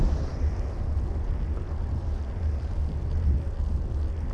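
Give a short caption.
Wind buffeting the microphone of a bicycle-mounted camera while riding, heard as a steady low rumble.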